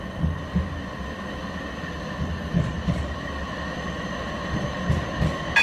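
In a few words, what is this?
tram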